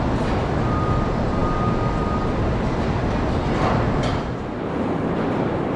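Steady workshop background noise, a continuous rumble and hiss with no single clear source. A faint thin tone sounds for about a second and a half, starting about half a second in.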